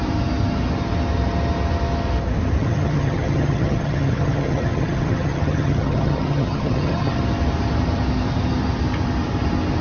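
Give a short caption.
Helicopter cabin noise in flight: the turbine engines and rotor make a loud, steady, deep drone, with a faint steady whine above it.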